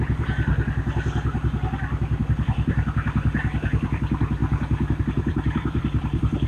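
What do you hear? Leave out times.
An engine running steadily at an even speed.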